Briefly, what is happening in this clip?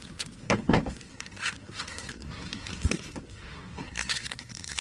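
Hands preparing food on a wooden cutting board: irregular sharp knocks and clicks of a knife against the board, with the crackle of garlic cloves being cracked and their papery skins peeled off.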